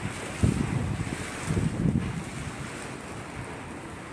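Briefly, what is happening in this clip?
Steady rain falling during a thunderstorm.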